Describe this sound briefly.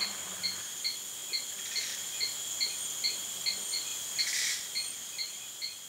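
Forest insect chorus.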